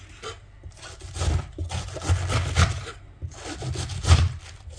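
A knife shredding a head of cabbage into thin strips on a wooden cutting board: repeated, uneven crisp cutting strokes through the crunchy leaves onto the board.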